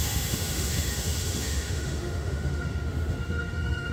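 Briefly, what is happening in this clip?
MARC commuter train coaches rolling past close by: a steady rumble and rush of wheels on rail.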